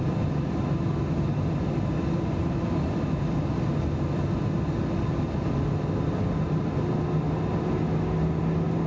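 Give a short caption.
Steady cabin noise inside an Airbus A320-214 in flight: the rush of air around the fuselage with the low hum of its CFM56-5B turbofan engines.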